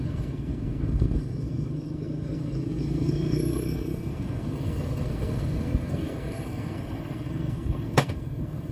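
Street traffic noise: a steady low rumble of vehicle engines, with one sharp click about eight seconds in.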